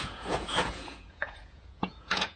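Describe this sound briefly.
A man's sighs and breathing, with handling noises and a few light clicks of tools being handled.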